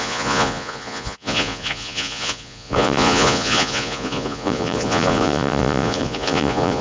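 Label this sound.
palm leaves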